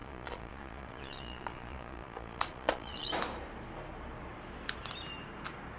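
Sulphur-crested cockatoo feeding from a plastic seed tray: sharp, irregular clicks of its beak picking at and cracking seed against the dish, the loudest about two and a half seconds in. Faint high chirps between the clicks.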